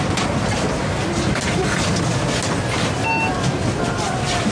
Modern Tram.
Tech Note : Olympus LS5 internal microphones.
25 May 2022, 13:42